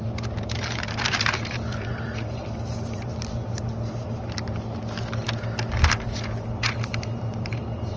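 Paper catalog pages being turned by hand: a rustle of paper about a second in and another with a few light clicks and scrapes near the end, over a steady low hum.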